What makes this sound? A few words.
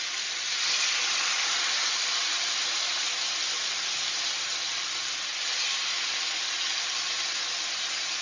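frying chicken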